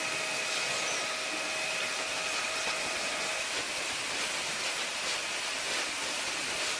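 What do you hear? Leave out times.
Bagged canister vacuum cleaner on its most powerful setting.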